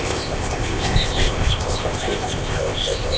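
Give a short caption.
Wild birds calling.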